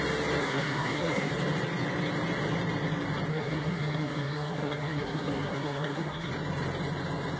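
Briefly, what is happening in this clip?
The engine of a World War II Allis-Chalmers high-speed artillery tractor, heard from inside the cab as the tractor drives.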